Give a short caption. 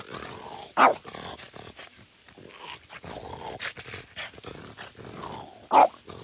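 French bulldog growling in excited play.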